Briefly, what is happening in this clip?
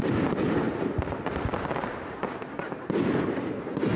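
Fireworks display: aerial shells bursting over a dense crackle of many small pops.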